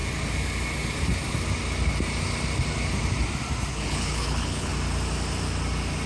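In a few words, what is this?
semi truck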